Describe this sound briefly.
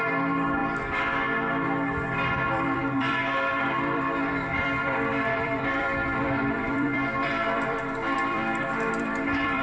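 Church bells of Matthias Church pealing.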